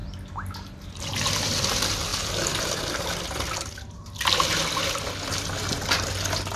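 Rice water pouring and splashing as a glass mug is dipped into a steel basin and emptied through a plastic funnel into plastic bottles. The running-water sound breaks off briefly about four seconds in, then resumes.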